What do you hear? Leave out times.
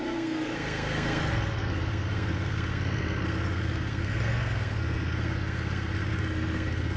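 A motorcycle engine runs at low road speed.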